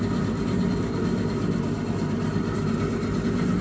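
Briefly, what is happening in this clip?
Startrite 352 bandsaw running idle: a steady three-phase motor hum with blade and wheel whir.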